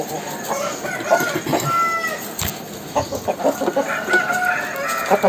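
Chickens clucking in short repeated notes, with a brief higher-pitched call about one and a half seconds in and again near the end.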